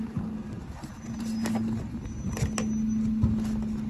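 Terberg bin lift on a Dennis Eagle refuse truck tipping a wheelie bin: a steady low hydraulic hum, broken briefly about two seconds in, with scattered knocks and clatters from the bin and its contents.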